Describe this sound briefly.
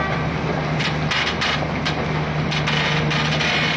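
Engine of a heavy multi-axle girder transporter running with a steady low drone as it creeps forward under load.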